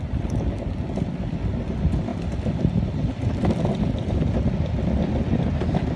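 Meepo NLS electric skateboard's wheels rolling over paved walkway: a steady low rumble with a few faint ticks, mixed with wind on the microphone.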